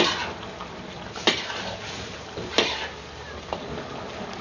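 Chicken, potatoes and carrots bubbling and sizzling in sauce in a pan, stirred with a utensil that scrapes and knocks against the pan three times, about once every second and a half.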